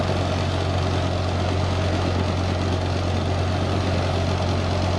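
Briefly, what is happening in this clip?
Bandit 2800SP stump grinder's Caterpillar four-cylinder diesel engine running steadily.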